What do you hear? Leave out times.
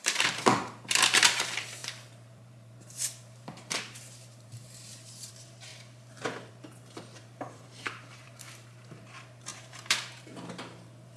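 Groceries and plastic packaging being handled on a kitchen counter.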